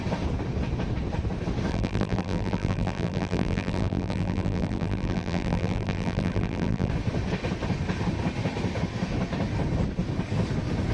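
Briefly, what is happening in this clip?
Train running at speed, heard from on board: a steady rumble of wheels on rail with occasional clacks over the rail joints.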